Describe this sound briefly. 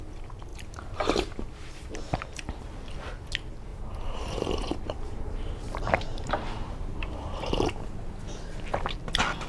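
Close-up eating sounds.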